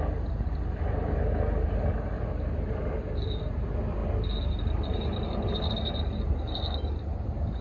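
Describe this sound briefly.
Outdoor ambience: a steady low rumble.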